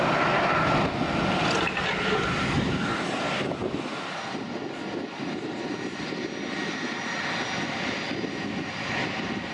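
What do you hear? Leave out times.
Jet engines at taxi power.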